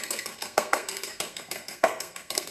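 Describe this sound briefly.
A metal fork beating eggs in a stainless steel bowl: quick, uneven clinks of fork against the bowl's side, some ringing briefly.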